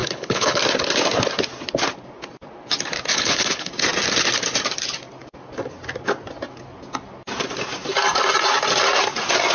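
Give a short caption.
Snack-restocking handling sounds.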